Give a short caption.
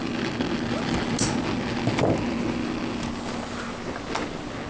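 Steady low hum of candy-kitchen equipment, with scattered sharp clicks and knocks from hard candy being worked by hand and cut with scissors.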